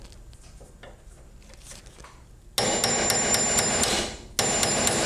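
Hammer blows on a brass punch drifting the dovetailed steel rear sight out of an S&W M&P Shield pistol slide held in a vise. About two and a half seconds in, a fast run of strikes starts at about three or four a second, with a high metallic ring, a brief pause, then more strikes.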